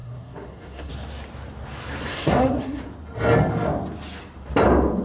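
Rubbing and scraping as a person shifts about in a cramped space under a tractor, with three short grunts of effort.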